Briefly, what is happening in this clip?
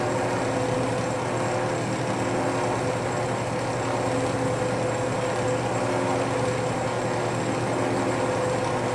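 South Bend 10K metal lathe running at a steady speed, its motor and drive humming evenly, while a cutting tool turns decorative grooves into a brass rod.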